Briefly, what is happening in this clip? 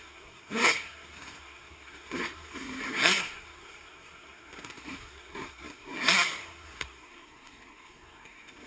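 Yamaha YZ125 two-stroke single-cylinder dirt bike engine being ridden, its pitch rising and falling with the throttle.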